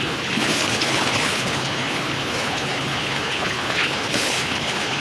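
Steady outdoor background hiss with a few scattered soft clicks and rustles.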